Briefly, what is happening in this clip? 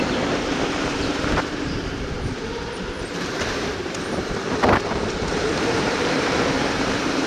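Electric go-kart on track: a motor whine that shifts in pitch with speed, under a constant rush of tyre and wind noise. The noise swells into short louder rushes several times.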